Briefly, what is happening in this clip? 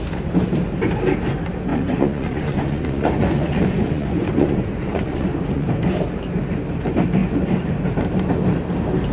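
Express passenger train running steadily on its rails, heard from inside the carriage: a continuous rumble of wheels and bogies with scattered clicks and knocks from the track.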